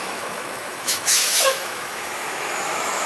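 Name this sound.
traffic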